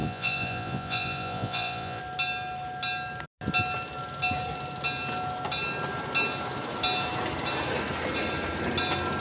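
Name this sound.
locomotive bell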